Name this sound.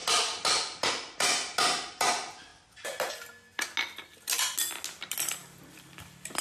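hammer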